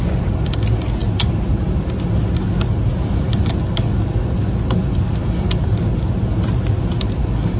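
Scattered small plastic clicks and taps as a spudger works a flex cable and its connectors on a laptop system board, the sharpest about a second in and about three and a half seconds in, over a steady low hum.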